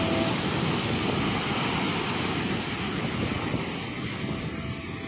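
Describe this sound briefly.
Ocean surf breaking and washing up onto a sandy beach around rocks: a steady rush of waves and foam.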